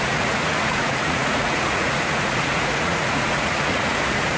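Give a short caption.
Steady rush of water pouring over a low dam spillway and splashing through rocky riffles in the stream below, with no change in level throughout.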